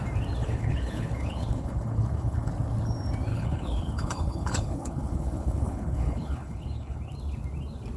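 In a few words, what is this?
birds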